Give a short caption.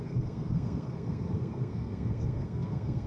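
Cabin noise of an Airbus A330-300 on final approach, heard from a window seat over the wing: a steady low rumble of its Rolls-Royce Trent 700 engines and the airflow around the aircraft.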